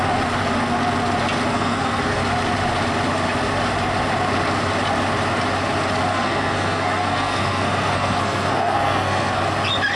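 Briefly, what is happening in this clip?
Caterpillar 815B soil compactor's diesel engine running steadily under load.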